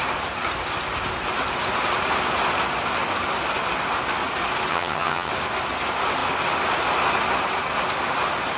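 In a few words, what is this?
rain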